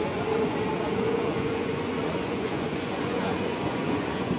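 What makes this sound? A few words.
train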